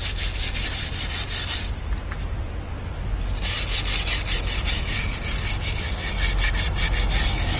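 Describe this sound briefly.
Hand-held wire brush scrubbed back and forth along a metal strip in fast strokes, a raspy scratching broken by a few short pauses.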